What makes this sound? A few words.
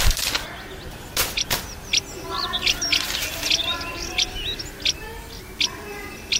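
newspaper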